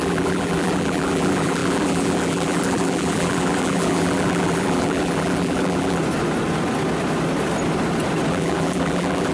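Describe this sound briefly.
Homemade Vietnamese rice combine harvester running at close range, its engine and threshing machinery making a loud, steady drone while it threshes rice and delivers grain into sacks.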